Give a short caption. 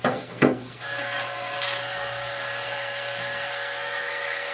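Small electric dog-grooming clipper buzzing steadily as it clips the dog's coat.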